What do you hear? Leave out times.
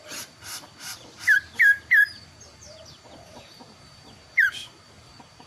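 Kaso-kaso bird singing.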